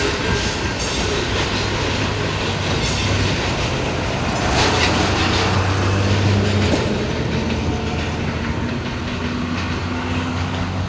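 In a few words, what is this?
freight train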